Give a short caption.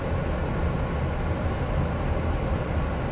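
Boeing 737-800 cockpit noise while taxiing: a steady low rumble of the CFM56 engines and the rolling airframe.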